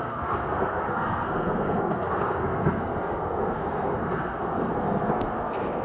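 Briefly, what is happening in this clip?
Churning whitewater rapids rushing and splashing around a slalom boat, heard from right on the boat, with a few sharper splashes.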